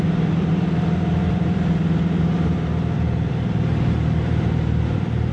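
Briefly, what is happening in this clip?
Propeller airplane engine running, heard from inside the cockpit as a loud, steady drone.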